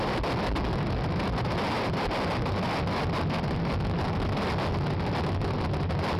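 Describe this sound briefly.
Kerala temple fireworks (vedikkettu): an unbroken barrage of firecrackers and aerial shells, countless bangs merging into one continuous din. It is loud enough to push the recording to its limit throughout.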